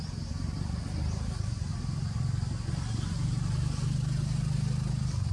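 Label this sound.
insects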